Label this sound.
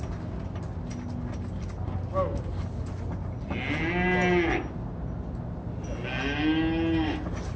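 cow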